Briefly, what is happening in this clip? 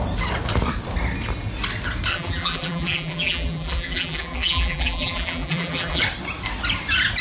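A flock of budgerigars chattering: many quick, overlapping chirps and warbles with the odd squawk, over a steady low rumble.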